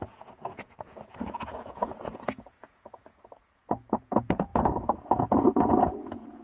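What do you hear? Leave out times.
Handling noise on the camera body: spells of rubbing and scraping with many clicks and knocks as the camera is moved and reframed.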